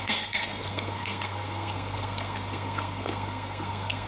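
A metal serving fork clinks sharply twice against a glass bowl and plate in the first half-second, with a softer clink about a second later. Quiet chewing and small utensil ticks follow over a low steady hum.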